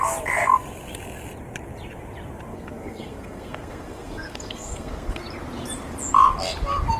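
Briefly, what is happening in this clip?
Tui calling from a flowering tree.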